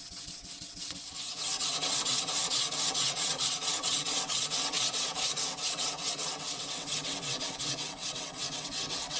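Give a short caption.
Hand sanding of the steel blade of an antique drawknife, an abrasive stick scraped rapidly back and forth to take off rust.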